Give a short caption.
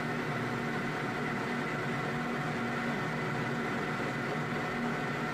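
Metal lathe running steadily under a turning cut, the cutting tool taking metal off a slender bar held in the chuck. A mild chatter of the tool against the thin workpiece sounds over the hum of the machine.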